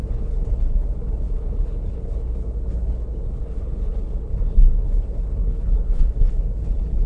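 Car interior noise while driving: a steady low engine and road rumble with a faint hum, scattered light ticks and a single louder bump about four and a half seconds in.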